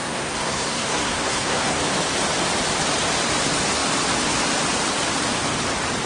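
Steady rushing of a mountain stream cascading through a gorge: an even hiss of water spread across low and high pitches, swelling a little toward the middle.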